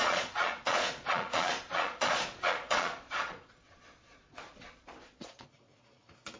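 Veritas block plane cutting a chamfer on the edge of a pallet-wood board with quick repeated scraping strokes, about three a second, which stop about three and a half seconds in. A few faint scrapes follow, then a short run of light clicks near the end.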